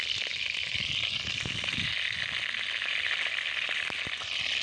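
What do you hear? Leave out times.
Mud crab pieces frying in hot oil in a kadai: a steady loud sizzle with crackling, and a couple of low thumps as more pieces are dropped in.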